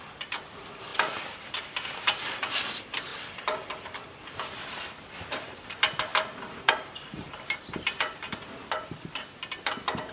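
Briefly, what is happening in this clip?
A hand wrench clicking and scraping on the carburetor's top mounting bolts as they are backed off a little at a time, the manifold blocking a full turn. It makes irregular metal clicks and ticks, some in quick clusters.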